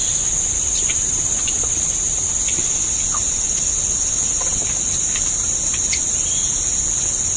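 Steady, high-pitched chorus of forest insects, with a few faint scattered clicks.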